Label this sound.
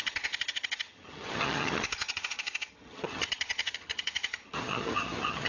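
hammer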